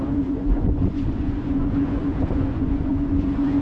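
Passenger ferry's engine drone, a steady low hum, with wind buffeting the microphone and water noise.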